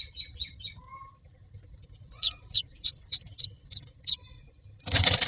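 Common myna nestlings giving quick runs of short, high-pitched begging cheeps while being fed. A little after four and a half seconds in comes a short, loud flutter of the adult's wings in the nest box.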